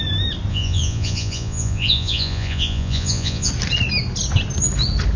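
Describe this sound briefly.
Several songbirds chirping and calling in quick succession.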